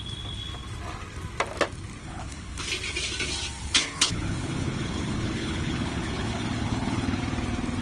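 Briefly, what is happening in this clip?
Chicken pieces sizzling in hot oil while a large perforated iron strainer scoops them out of the wok.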